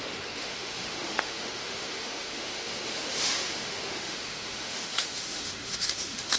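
Steady faint outdoor hiss, with a shovel blade working into loose soil in the first half. In the second half a small hand tool scrapes soil away from the knotweed roots, making a run of short clicks and scratches.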